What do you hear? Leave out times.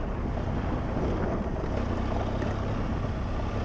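A vehicle driving along a dirt track: steady engine noise with wind buffeting the microphone.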